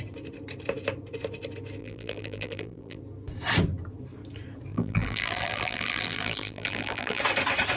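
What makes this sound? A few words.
shaker bottle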